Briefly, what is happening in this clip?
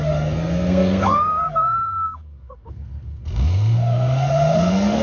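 Lifted Jeep Cherokee's engine revving hard on a rock climb.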